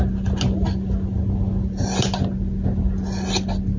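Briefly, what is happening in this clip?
Scissors snipping through a Shih Tzu's long fur: a few small clicks.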